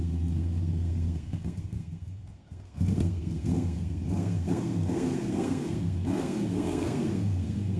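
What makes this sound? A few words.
car engine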